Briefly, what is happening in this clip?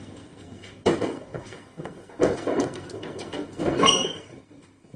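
Scraping and knocking handling noises in irregular bursts.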